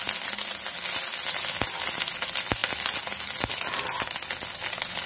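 Cooked rice frying in a nonstick pan, a steady sizzle with a few sharp clicks of the spatula against the pan as it is stirred.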